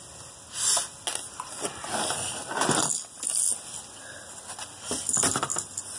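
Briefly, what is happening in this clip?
Scattered clicks, taps and light metallic clatter from handling a tower CPU cooler's finned heatsink and its mounting parts on a motherboard, with a few short scraping rubs.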